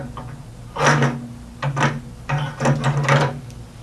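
Metal clunks and rattles of the Micro-Touch stabilizer's mounting plate being fitted down into the table-mount plate. There are several knocks, the loudest about a second in and a quick cluster near the end.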